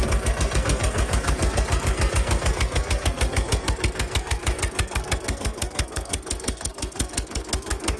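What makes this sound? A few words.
tractor engine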